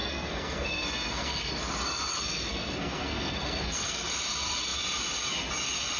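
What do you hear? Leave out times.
Thalys high-speed trainset running slowly through curves and pointwork, its wheels squealing in high tones over a steady low rumble.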